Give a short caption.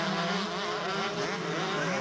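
Two-stroke motocross bike engines revving hard and rising and falling in pitch as riders accelerate and back off.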